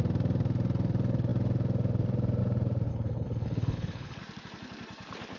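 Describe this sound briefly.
Royal Enfield Classic 350's single-cylinder engine running steadily under way on a dirt track.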